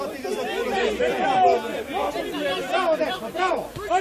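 Several indistinct voices talking and calling out over one another in the background, quieter than close speech.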